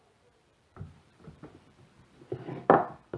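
Kitchen knife knocking on a wooden cutting board as it cuts through a bar of homemade orange Turkish delight, with several separate knocks and the loudest near the end.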